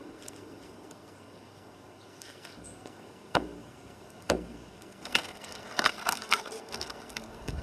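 A knife chopping and scraping a green sapling: two sharp chops about a second apart, then a quick flurry of scraping strokes near the end as the blade works the bark.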